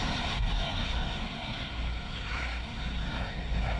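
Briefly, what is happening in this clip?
Honda CRF250 dirt bike's single-cylinder four-stroke engine with an HGS aftermarket exhaust, ridden along a dirt trail, the revs rising and falling over and over as the throttle is worked.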